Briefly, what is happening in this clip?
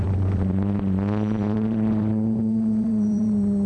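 A drone's electric motors and propellers buzzing steadily, heard from its onboard camera.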